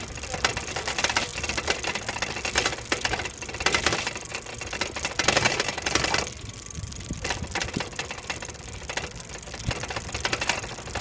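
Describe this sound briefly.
Irregular rattling clicks and knocks, with rolling road noise, from a camera rig shaking as it rolls over a paved path.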